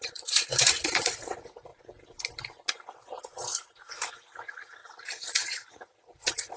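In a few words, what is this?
handling noise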